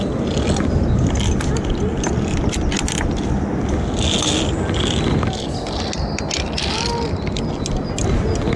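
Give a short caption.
Climbing-harness carabiners and hardware clinking and scraping against steel safety cable and rope as the climber moves along a ropes-course element: irregular metallic clicks throughout, over a low rumble of handling noise.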